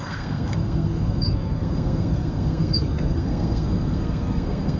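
Steady low rumble of a vehicle running, heard from inside its cab. Two brief high chirps come about one and a half and three seconds in.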